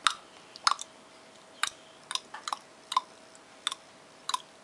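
A baby making a series of about nine sharp clicking mouth sounds, irregularly spaced.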